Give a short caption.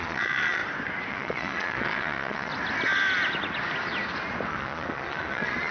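A flock of crows cawing.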